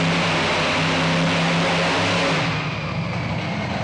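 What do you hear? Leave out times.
Monster truck engine revving hard, its pitch climbing and falling as the throttle is worked, with repeated loud full-throttle bursts several times over.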